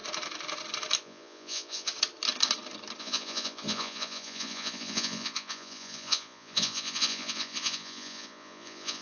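A white wax candle being grated on the fine holes of a stainless-steel hand grater: light, scratchy rasps, stroke after stroke at an uneven pace, with a couple of short pauses.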